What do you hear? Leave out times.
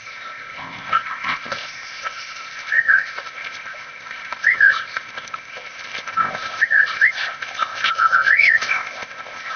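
Dogs at play: short high-pitched whines and yelps several times, bending up and down in pitch.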